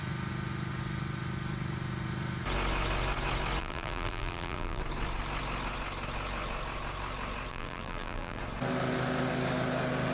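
Scag stand-on commercial mower's engine running: steady at first, then abruptly louder and rougher about two and a half seconds in, then steady again about eight and a half seconds in as the mower cuts grass.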